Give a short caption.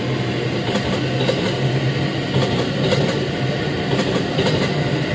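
JR West 207 series commuter train passing over a level crossing.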